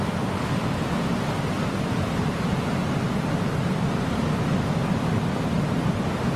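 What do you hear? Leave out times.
Ocean surf breaking, a steady rushing noise without pause.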